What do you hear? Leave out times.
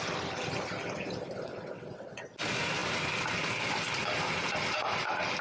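Tomatoes frying in a wok with a steady sizzle and repeated scrapes of a spatula stirring against the metal.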